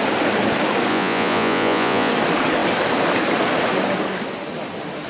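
Small waterfall splashing down into a rocky stream, a steady rush of water that eases a little about three and a half seconds in. A high insect buzz carries on throughout.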